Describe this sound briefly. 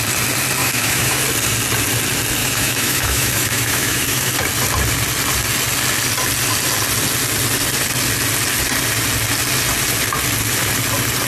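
Chicken legs frying skin side down in a skillet over medium-low heat.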